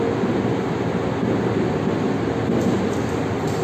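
Steady room hiss with a few faint scratches of a marker writing on a whiteboard.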